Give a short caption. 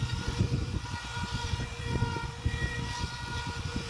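Compact electric trim router running at full speed with a steady high whine while its bit cuts into the hardwood edge of a cutting board, with rough chattering cutting noise under the whine.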